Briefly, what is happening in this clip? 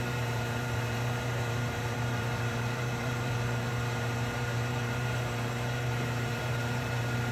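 Handheld electric heat gun running steadily, its fan and element giving a constant hum with a hiss over it, as it heats a barrel-to-valve-body joint to keep low-temperature brazing alloy molten.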